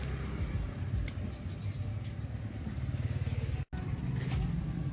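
A vehicle engine running close by, a steady low hum under street noise, with a few faint clicks. The sound drops out for an instant about three and a half seconds in.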